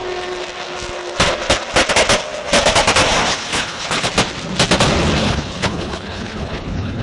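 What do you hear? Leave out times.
Avro Vulcan's four Rolls-Royce Olympus turbojets passing low overhead.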